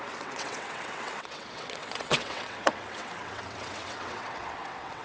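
Two sharp clicks about half a second apart as the driver's door of a Mercedes W210 E320 is unlatched and opened, over steady outdoor background noise.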